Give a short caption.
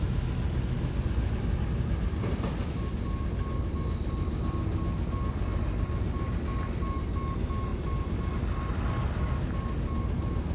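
Diesel-electric locomotive running with a steady low engine rumble.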